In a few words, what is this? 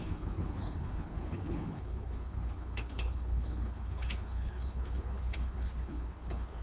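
wrench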